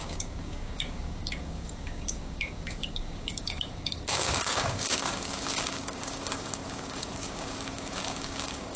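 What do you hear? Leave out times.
Liquid mixture pouring through a small metal strainer into a ceramic bowl, dripping in many fine light ticks.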